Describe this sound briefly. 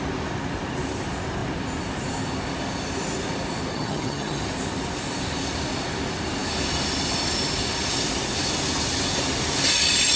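Passenger carriages of a steam-hauled train rolling on the rails with a steady rumble.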